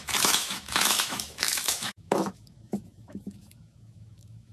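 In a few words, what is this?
slime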